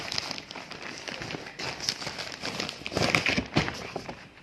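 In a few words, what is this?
plastic packaging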